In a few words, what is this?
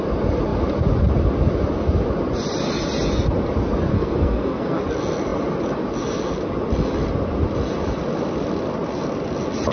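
fishing reel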